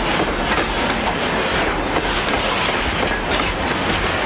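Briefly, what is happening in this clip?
Freight train of open-top gondola wagons rolling past close by on a curved track, the wheels clattering on the rails.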